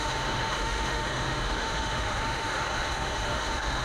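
Homemade feed-mixing machine running steadily as it stirs dry duck-feed mash: a low, even hum with a faint steady whine.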